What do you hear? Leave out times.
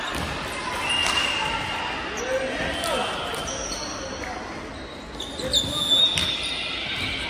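Volleyball match in a large sports hall: a rally of sharp, echoing ball strikes as the ball is served, passed and hit, with players shouting short calls between the hits.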